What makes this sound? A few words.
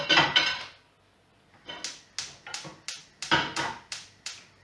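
stove igniter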